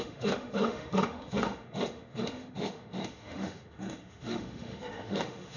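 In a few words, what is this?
pig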